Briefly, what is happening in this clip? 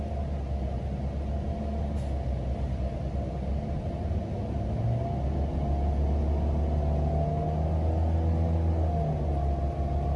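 A NABI 42 BRT transit bus heard from inside while under way: a low engine drone with a drivetrain whine that rises and falls with speed.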